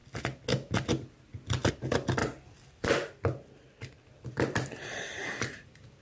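Ballpoint pen pressed and dragged against cardboard: a run of irregular sharp clicks and short scratches, with a longer scrape about four and a half seconds in.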